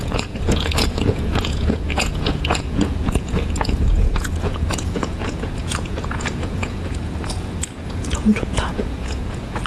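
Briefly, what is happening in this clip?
Close-miked chewing of a macaron with a milk buttercream filling: many short wet mouth clicks, irregularly spaced, over a steady low rumble.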